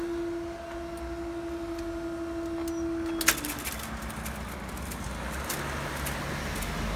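Level crossing barrier machine's hydraulic pump motor running with a steady hum as the boom raises, cutting off with a clunk about three seconds in as the boom reaches upright. After that comes a low rumble of road traffic, growing louder near the end.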